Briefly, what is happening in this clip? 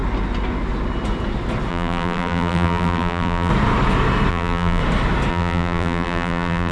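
Scania G410 truck's diesel engine running steadily.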